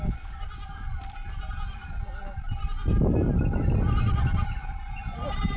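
Goats and sheep of a flock bleating now and then. A heavy low rumble sets in about two and a half seconds in.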